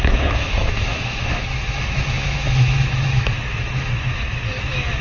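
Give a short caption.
Wind buffeting an action camera's microphone in paraglider flight.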